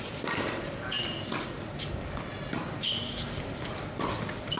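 Tennis ball being hit by rackets and bouncing on a hard court during a doubles rally: a sharp pock about half a second in, lighter hits and bounces through the middle, and another strong hit near the end.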